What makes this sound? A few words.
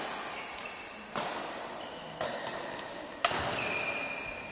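badminton racket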